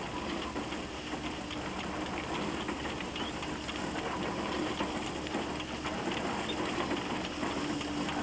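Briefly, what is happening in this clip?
Threshing machine with its attached straw baler running, the baler pressing straw into bales: a steady hum over a fast, even mechanical clatter.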